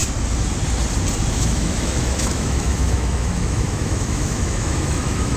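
Steady low rumble of street traffic, with a few brief, faint crackles over it.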